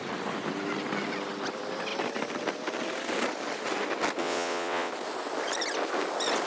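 Wind rushing over the microphone on a moving motorcycle, with a faint engine note rising in pitch from about half a second in. A few short high squeaks come just past the middle.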